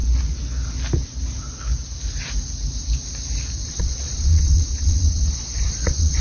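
Steady, quiet, high-pitched chorus of insects, with a few faint clicks of footsteps.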